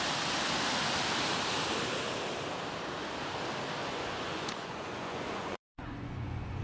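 A small river running high and fast after rain, its white water rushing over rocks in a steady, loud roar. About five and a half seconds in it cuts off abruptly, and a low steady hum follows.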